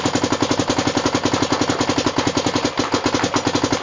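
Dye DSR paintball marker firing rapidly in an unbroken string, about a dozen shots a second.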